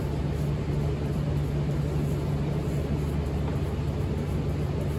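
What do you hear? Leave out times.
A steady low mechanical hum with an even hiss over it, unchanging.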